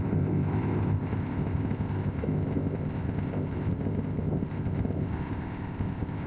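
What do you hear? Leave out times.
New Holland combine harvester running steadily under load, its engine and threshing machinery making one dense, continuous sound while it works the wheat.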